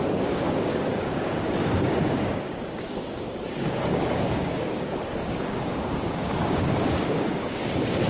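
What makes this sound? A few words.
rushing noise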